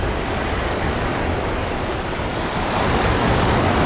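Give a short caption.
Sea surf breaking on the beach.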